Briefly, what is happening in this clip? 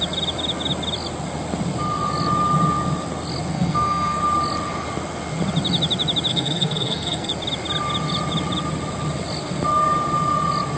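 Insects chirping in a rural field.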